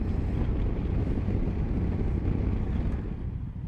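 KTM 1290 Super Adventure's V-twin engine and wind noise while riding at road speed. A little after three seconds in the rush drops away, leaving the engine idling with an even low pulse as the bike stands still.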